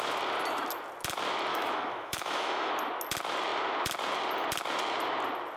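Semi-automatic VZ 61 Skorpion in .380 being bump-fired: single shots roughly a second apart, then a rapid burst near the end, each shot echoing. A ringing tone starts just after the burst and fades out.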